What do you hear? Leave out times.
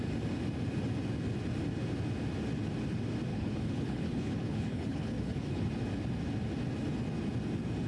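Cabin noise inside an Embraer E170 airliner on descent: a steady rumble of airflow and its twin turbofan engines, with a thin, steady high whine over it.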